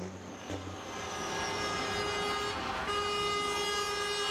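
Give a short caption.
Semi-truck tractors in a convoy sounding their air horns in long held blasts, one after another, with short breaks and changing pitches between blasts, over the trucks driving past.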